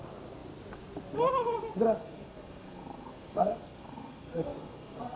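Macaque monkeys giving short, high-pitched calls that bend in pitch, about four in all, the loudest about one and a half seconds in.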